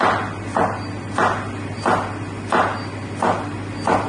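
Chef's knife chopping carrots on a plastic cutting board: eight sharp, evenly paced knocks of the blade on the board, about one every two-thirds of a second.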